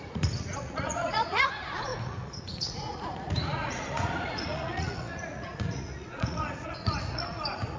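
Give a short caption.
A basketball bouncing repeatedly on a hardwood gym floor during play, short low thuds, with voices of players and spectators echoing in the large gym.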